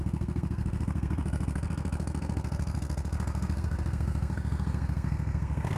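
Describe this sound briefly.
Suzuki Intruder VL1500 V-twin idling steadily through aftermarket Jardine mufflers, running fast on the choke just after a start.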